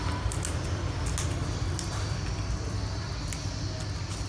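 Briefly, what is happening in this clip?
Crisp water spinach stems snapped by hand into short pieces.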